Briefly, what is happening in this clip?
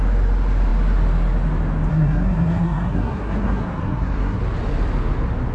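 Road traffic.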